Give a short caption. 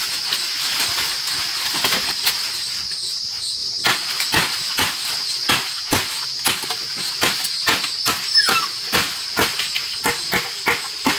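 Crickets shrilling steadily, with scattered sharp knocks of hand work.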